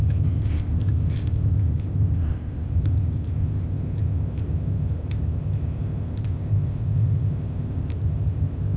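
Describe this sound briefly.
A steady low rumble, like a machine or engine running nearby, with faint clicks and rustles of tape being worked around a cable.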